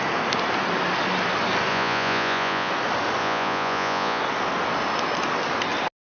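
Steady city street noise with traffic, which cuts off suddenly about five and a half seconds in.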